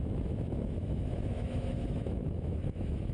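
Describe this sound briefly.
Motorcycle riding at road speed: a steady low rush of wind on the microphone over the drone of the engine.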